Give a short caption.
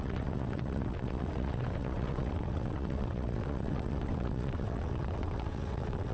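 Wind rushing over an onboard camera's microphone on a Volantex Ranger 1600 RC plane in flight, with the steady drone of its electric motor and propeller. The sound is continuous and heavy in the low range.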